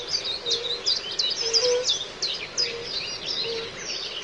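Spring birdsong in a wetland forest: many small birds chirping and trilling quickly at once, with a short low call repeating about once a second underneath.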